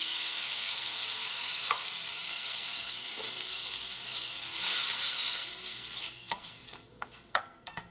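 Diced pineapple sizzling in hot ghee in a stainless-steel kadhai. The sizzle swells about four and a half seconds in, then dies down. Near the end a wooden spatula stirs the pieces, with short taps and scrapes against the pan.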